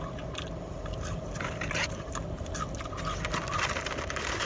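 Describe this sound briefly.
Someone chewing curly fries close to the microphone: quiet, irregular soft crunches and small clicks, with a faint scraping of the paper fry carton.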